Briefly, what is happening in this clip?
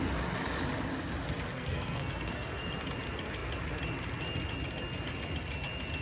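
HO-scale model freight train, pulled by a Tyco Union Pacific GP-20, running past on its track with a steady rumble of motor and wheels.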